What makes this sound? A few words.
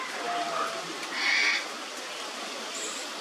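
bird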